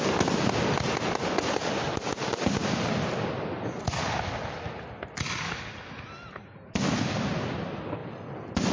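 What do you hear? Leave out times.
Fireworks display.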